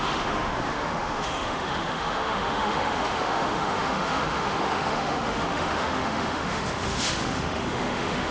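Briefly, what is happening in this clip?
Steady road-traffic noise, a constant rumble and hiss, with a few faint, short high-pitched calls over it now and then.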